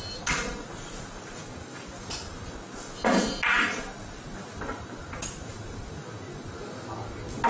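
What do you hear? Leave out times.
Billiard balls knocking.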